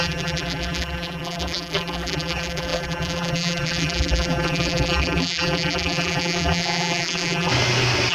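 Electric model train running on its layout: a steady low motor hum that grows a little louder about six to eight seconds in, with scattered light clicks and taps.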